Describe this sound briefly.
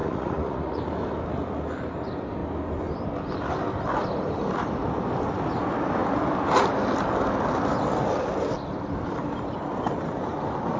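Darkstar skateboard's wheels rolling over rough asphalt, a steady grinding rumble.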